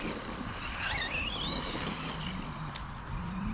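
Arrma Kraton 4S V2 brushless RC monster truck accelerating on the throttle: the motor's high whine climbs in quick steps about half a second in, over a low rumble, with a lower wavering tone near the end.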